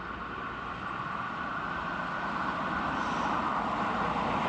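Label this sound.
passenger train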